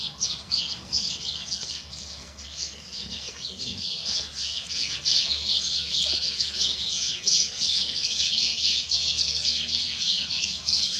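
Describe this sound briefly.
Grey squirrel gnawing on a bone.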